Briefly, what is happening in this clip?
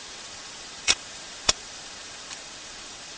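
Five short, sharp ticks, irregularly spaced, over near silence.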